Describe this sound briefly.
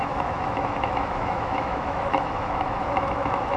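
Steady wind noise on a GoPro camera hanging high in the air under a bunch of helium balloons, with a faint steady hum running under it.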